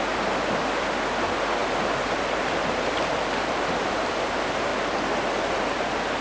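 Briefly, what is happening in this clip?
Water rushing steadily over the rocks of a shallow Class II riffle, with a few faint knocks now and then.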